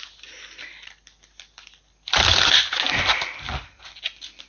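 A deck of oracle cards shuffled by hand: faint handling at first, then a brisk rustle of many quick card flicks for about a second and a half, starting a little before halfway through.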